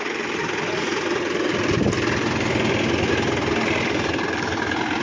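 Mahindra 585 DI XP Plus tractor's four-cylinder diesel engine idling steadily, getting a little louder about one and a half seconds in.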